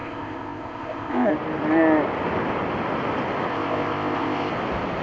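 Steady rush of surf breaking on a beach, building over the first couple of seconds, with two short pitched calls about a second and a half and two seconds in.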